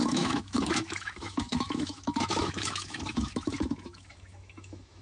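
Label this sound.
water splashing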